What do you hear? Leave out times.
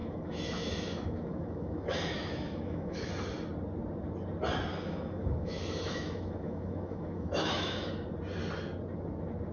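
A man breathing hard through dumbbell curl reps.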